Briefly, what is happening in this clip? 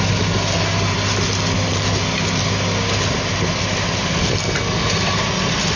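Kubota M7171 tractor's 6.1-litre four-cylinder diesel engine running steadily under load while pulling a reversible plough.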